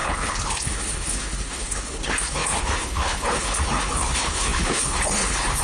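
A litter of young puppies whimpering faintly, with a few short squeaks in the second half.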